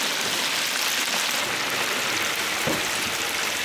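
Food deep-frying in hot oil, a steady crackling sizzle, with a single dull thump about three seconds in.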